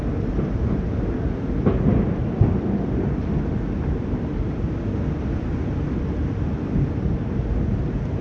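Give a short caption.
Steady low rumble of wind buffeting the microphone by the water, with a faint steady hum of ship machinery underneath.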